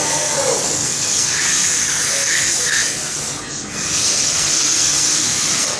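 Weinig Conturex CNC machining centre for wooden window parts running, a steady high hiss over a low machine hum. The hiss dips briefly about three and a half seconds in and drops in level near six seconds.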